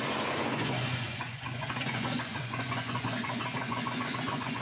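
BMW E36 M3 inline-six idling steadily, with a light regular ticking over it, run briefly to mix fresh oil with the water-contaminated, milky oil in its sump as part of a flush.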